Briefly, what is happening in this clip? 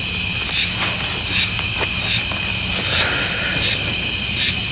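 Crickets chirping in a steady night chorus.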